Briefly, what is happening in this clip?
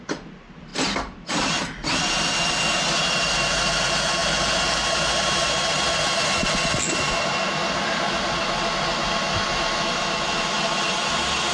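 A few clunks.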